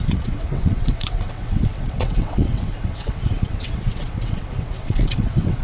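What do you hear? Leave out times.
Young children eating with their hands: chewing and mouth noises with scattered light clicks and clinks of plates, over a steady low rumble.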